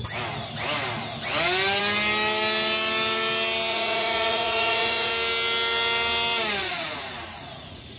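Hitachi F-20 electric hand planer's motor test-run after a bearing change: switched on with a brief first burst that dips, then run up to a steady high whine. It is switched off about six and a half seconds in and winds down with falling pitch.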